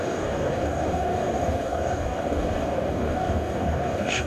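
Motorcycle engine idling steadily at low speed, with a short click about four seconds in.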